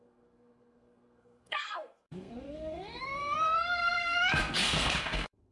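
A domestic cat meowing: first a short meow falling in pitch, then a long yowl that rises steadily in pitch, ending in a loud harsh burst of noise about a second long that cuts off suddenly.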